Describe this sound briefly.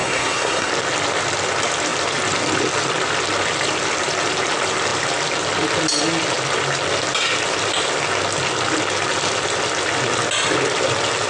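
Vegetable curry cooking down in a pan with a steady sizzling hiss.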